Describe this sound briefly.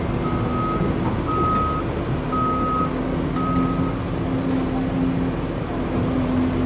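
Diesel engine of a Caterpillar 335F excavator running steadily.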